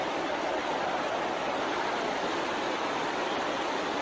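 Swollen, muddy river in flood rushing steadily over a ford: a continuous even rush of fast-moving water.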